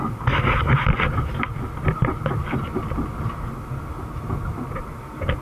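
Caterpillar D5 dozer heard from inside its cab: the diesel engine running with a steady low rumble, and the steel tracks clanking and rattling in two spells, about half a second in and again near the end.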